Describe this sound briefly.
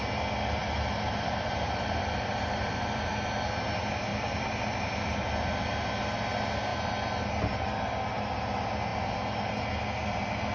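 Hair dryer running steadily on its cool, low setting, a constant rush of air with a faint motor hum, blowing across wet acrylic paint.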